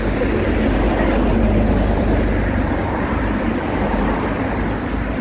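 Road traffic going by on a city street: a steady rumble that grows a little louder about a second in, then eases off.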